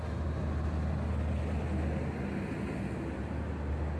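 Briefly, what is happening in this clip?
Road traffic: a steady rumble of passing vehicles.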